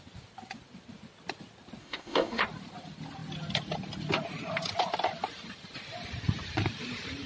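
Scattered small clicks and taps from hands handling loose wiring and tools in a car's footwell, a few louder knocks among them, over a low background murmur.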